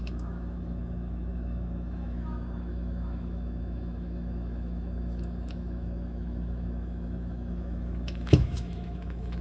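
A steady low hum runs throughout, with faint clicks. A single sharp knock comes about eight and a half seconds in.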